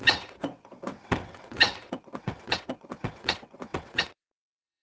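A stiff brass doorknob and latch on a wooden door being jiggled and turned, giving a rapid run of rattling clicks and squeaks that cuts off suddenly about four seconds in. The squeak marks a dry mechanism in need of lubricant.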